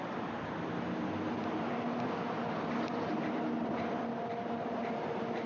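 A train passing: a steady rumble with several held low tones that swells in the middle, and one sharp click about three seconds in.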